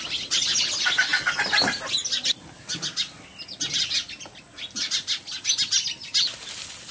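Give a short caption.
Burnt oyster shells crackling and rustling as they are crumbled by hand into powdered lime.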